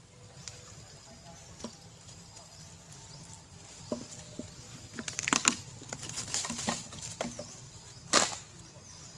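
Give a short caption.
Long-tailed macaques moving through shallow water and grass.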